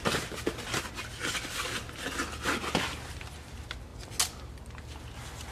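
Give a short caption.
A package being opened by hand: a mailing envelope and a small cardboard shipping box crinkling and tearing.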